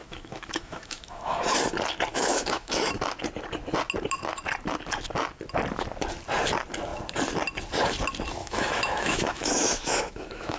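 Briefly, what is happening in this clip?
Close-up mukbang eating sounds: a person chewing and smacking mouthfuls of rice and food, with many short crunches and clicks. The chewing gets denser and louder at a few points.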